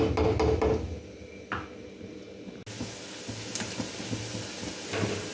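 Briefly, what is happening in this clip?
A quick clatter of about five knocks from a spatula tapped against a nonstick karahi.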